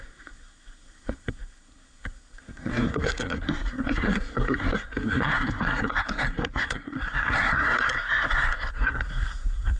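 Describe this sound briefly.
Rough rubbing and wind noise on an action camera's microphone mounted on a selfie pole, with scattered clicks and knocks.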